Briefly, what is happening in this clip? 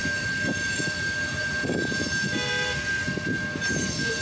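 Freight train tank cars rolling past, their wheels knocking over the rails, with a steady high-pitched wheel squeal throughout.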